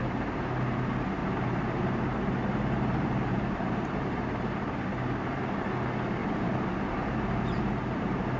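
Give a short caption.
Steady low background hum with a faint hiss, even throughout, with no distinct events.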